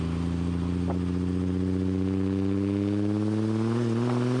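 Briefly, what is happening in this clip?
Ford AU Falcon's 4.0-litre inline six breathing through Pacemaker extractors, a high-flow cat and a 2.5-inch cat-back exhaust.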